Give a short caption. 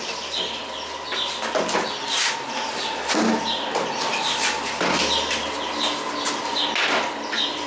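Sandalled footsteps on a tiled floor and several sharp knocks and clunks as a heavy wooden case is lifted off a folding luggage trolley and set down.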